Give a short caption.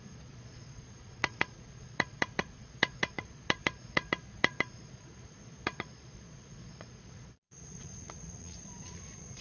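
A steady, high-pitched drone of insects.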